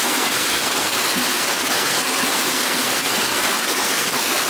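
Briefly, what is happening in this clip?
Waterfall: a steady, unbroken rush of falling water splashing into a pool.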